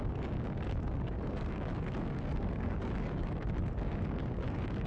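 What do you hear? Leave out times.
Steady rush of wind buffeting the microphone, over the road and engine noise of a moving vehicle.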